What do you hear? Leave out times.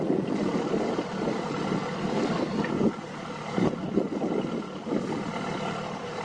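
A boat's engine running steadily, a low hum that holds at one pitch.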